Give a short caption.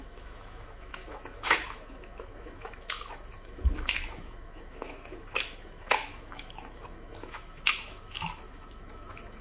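A person eating pounded yam fufu with black soup and goat meat by hand.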